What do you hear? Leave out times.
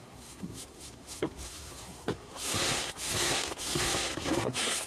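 Hands pressing and kneading slime, giving rapid crackling and popping clicks as air pockets are squeezed. The sound comes in several stretches with short gaps between them. One stretch is a slime packed with foam beads.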